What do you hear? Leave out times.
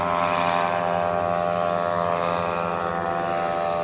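Tandem paramotor's engine and propeller droning in flight, its level swelling and fading as it moves about.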